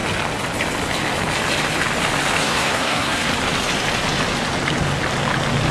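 Steady rain falling on a pond's surface, an even hiss of many drops hitting the water. Near the end a low steady hum comes in underneath.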